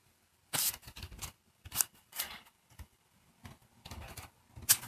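Irregular computer mouse and keyboard clicks, about eight in all, with some short rustling between them; the loudest click comes near the end.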